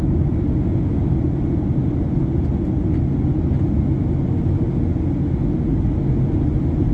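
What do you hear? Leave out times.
Steady low drone of a jet airliner in flight, heard inside the cabin: turbofan engine and rushing air, with a few faint steady hums.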